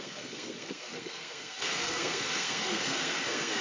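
Standing GWR Manor class steam locomotive 7822 hissing steam steadily. The hiss jumps abruptly louder a little under two seconds in.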